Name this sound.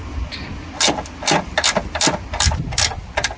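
ratchet spanner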